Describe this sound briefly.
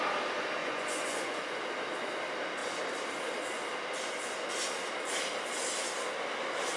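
Freight train's flat wagons, loaded with steel rails, rolling past close by: a steady loud rumble of wheels on track.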